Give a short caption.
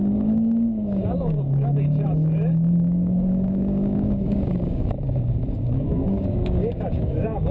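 Renault Clio Sport rally car's engine heard from inside the cabin, driven hard. Its pitch climbs and drops again and again as it accelerates and lifts between chicanes.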